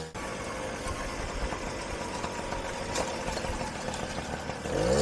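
Small two-stroke Puch moped engines running as the mopeds ride along: a rough, uneven buzz. Near the end, a louder, steadier engine note comes in.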